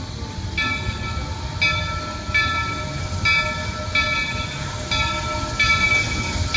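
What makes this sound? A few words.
locomotive bell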